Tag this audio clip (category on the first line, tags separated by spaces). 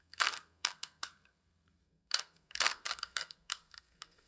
Sound effects > Objects / House appliances
squeaking plastic toy Rubiks creaking scratch